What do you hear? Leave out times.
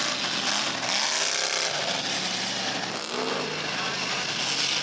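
Pickup truck engines revving as the trucks drive through a mud pit, rising and falling in pitch.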